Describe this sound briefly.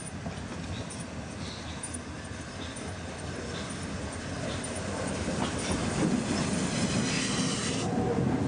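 LNER Peppercorn A1 Pacific steam locomotive Tornado running past as a light engine.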